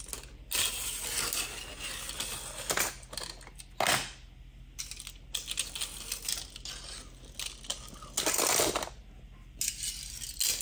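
Small toy cars being handled on a plastic ramp track: a few sharp clacks as they are set down and knock against the track, with stretches of their wheels rolling along it between.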